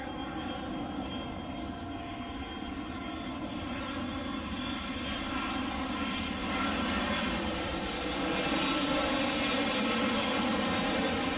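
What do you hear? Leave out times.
Jet airliner engines on final approach, a steady drone with a whining stack of tones.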